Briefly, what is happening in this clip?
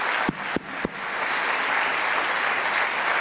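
A large audience applauding steadily and at length.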